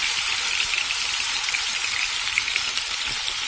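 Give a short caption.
Chicken breast strips frying in hot vegetable oil in a skillet: a steady sizzle with many small crackles.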